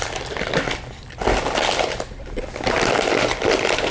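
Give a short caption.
Plastic and cellophane snack wrappers crinkling as packaged chocolates are handled and packed into a wooden chest.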